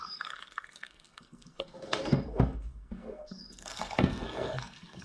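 Hot water poured from a kettle into a ceramic mug, then the mugful poured into a saucepan of dry oats. There are a couple of dull knocks a little after halfway.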